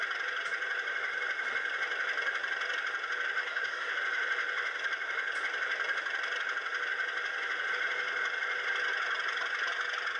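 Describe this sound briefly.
Sound of a model British Rail Class 37 diesel locomotive running steadily, with a high whistle held over the engine noise.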